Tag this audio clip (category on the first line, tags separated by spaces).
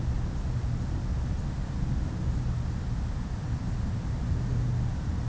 Soundscapes > Nature
artistic-intervention modified-soundscape nature phenological-recording raspberry-pi sound-installation weather-data